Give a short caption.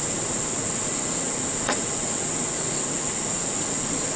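Insects chirring steadily as a high-pitched drone.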